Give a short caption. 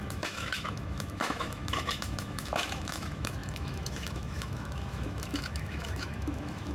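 Wood campfire crackling, with sharp, irregular pops and snaps of burning sticks.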